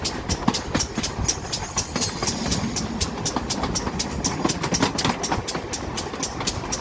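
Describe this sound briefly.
Steam locomotive running along the line, heard from its own footplate: a quick, even beat of exhaust chuffs with wheel and rail noise underneath.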